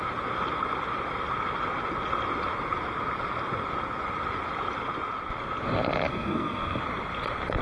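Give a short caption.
Steady noise of flowing river water.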